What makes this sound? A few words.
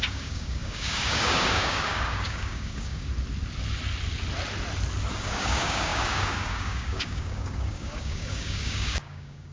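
waves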